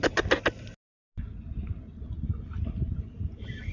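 A quick run of sharp clicks, then a sudden cut to a steady low rumble of wind buffeting the microphone over open, choppy water.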